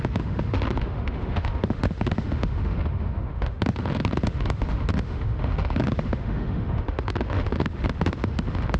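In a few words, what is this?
fireworks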